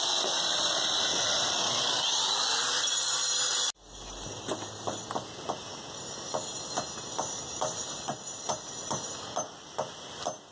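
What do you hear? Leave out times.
Paint roller rubbing over a rough stucco wall, a loud steady scratchy scraping. After a sudden cut, the sound is quieter.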